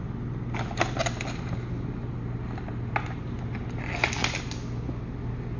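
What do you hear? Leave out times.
Thin clear plastic blister packaging being handled and bent, giving irregular crinkles and clicks.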